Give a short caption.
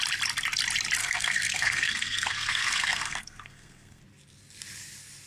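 Scattered drips and trickles of liquid.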